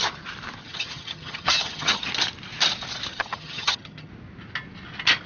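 Camping gear handled while a fire pit is set up: a fabric pouch rustled and unpacked, with irregular light knocks, scrapes and clatters of gear and wood being set down.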